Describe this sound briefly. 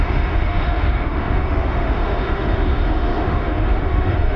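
Boeing 737-200's twin Pratt & Whitney JT8D low-bypass turbofans running at taxi power: a steady low rumble under several high whining tones that drift slightly in pitch as the jet taxis and turns past.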